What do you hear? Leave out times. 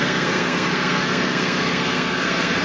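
A motor running steadily with a constant hum of several even tones.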